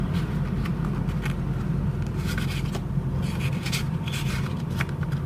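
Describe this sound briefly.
Paper business cards sliding in and out of the pocket of a black pebbled-leather card case.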